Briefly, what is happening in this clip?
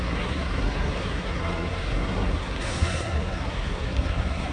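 City street traffic: a steady low rumble of buses and other vehicles.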